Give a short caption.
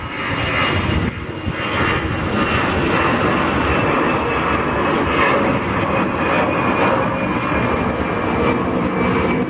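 Airbus A320-family twinjet climbing out after takeoff at climb thrust: a steady jet engine noise with a thin high fan whine running through it.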